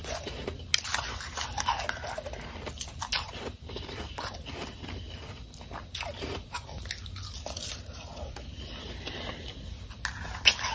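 Mouthfuls of powdery ice being bitten and chewed, crunching and crackling in irregular bites, with a metal spoon scraping in an enamel bowl as the next spoonful is scooped.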